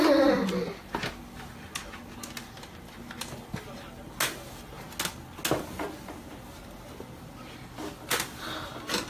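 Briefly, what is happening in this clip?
Scattered sharp taps and clicks of kittens' paws and a wand toy's stick striking a stainless-steel refrigerator top.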